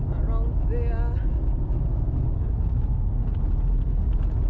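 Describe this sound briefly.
Road noise inside a moving car's cabin: engine and tyres on an unpaved dirt road, a steady low rumble.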